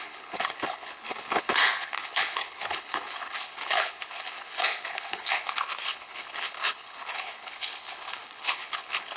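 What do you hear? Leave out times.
Plastic blister packaging and its card backing crinkling, crackling and tearing as a diecast toy car is unboxed by hand, with irregular clicks and rustles throughout.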